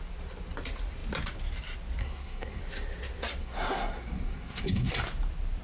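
Tarot cards handled on a cloth-covered table: a few faint taps and clicks of card stock as cards are picked up and laid down, the loudest cluster about four and a half seconds in.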